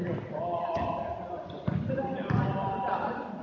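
Dodgeballs hitting hard in a gym: one sharp loud smack right at the start, then two more about one and a half and two and a half seconds in, with players' voices calling and shouting throughout.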